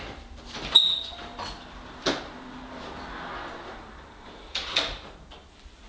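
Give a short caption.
A door being opened and shut: a few separate knocks and clicks.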